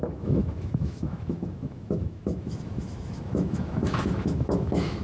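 Marker writing on a whiteboard: a rapid run of short strokes and taps as words are written out, with a few longer strokes near the end.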